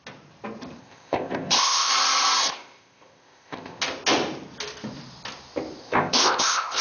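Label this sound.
air drill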